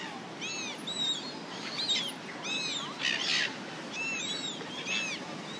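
A flock of silver gulls squawking over and over, short harsh calls that arch down in pitch, about two a second, as they crowd around food being thrown to them.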